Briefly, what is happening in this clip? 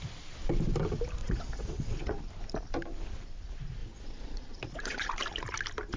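A hooked snook splashing and thrashing in the water beside a small boat.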